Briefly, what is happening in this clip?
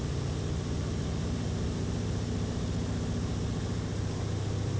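Single-engine floatplane's piston engine and propeller running steadily while taxiing on the water, heard loud from inside the cabin.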